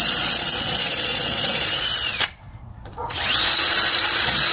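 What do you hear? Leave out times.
Cordless 20V drill boring into a brick wall with a small bit, the first, smaller hole before the larger bit.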